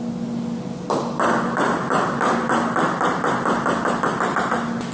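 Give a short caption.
Table tennis serves, one after another: each is a run of sharp pings from the celluloid ball on bat, table and floor, the bounces coming quicker and fainter as the ball settles. About seven serves in a row.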